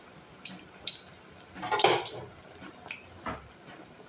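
Malpua frying in hot oil in a kadai, a steady low sizzle, with a few light clinks and scrapes of a spatula against the pan, the loudest about two seconds in.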